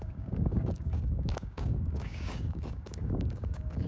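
Hurried footsteps, a quick irregular run of thuds, over heavy rumble and rubbing from a handheld phone's microphone as it is carried along.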